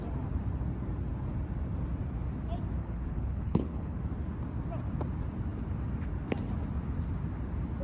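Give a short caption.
Sharp cracks of baseball infield practice, a bat hitting grounders and balls smacking into gloves, a dozen or so spread irregularly at a distance.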